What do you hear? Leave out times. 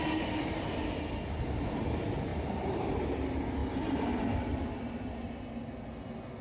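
Electric multiple units EN99-001 and EN64-002 passing along the platform.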